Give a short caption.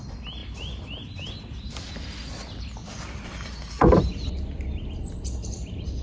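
Woodland birds singing, many short chirps and trills.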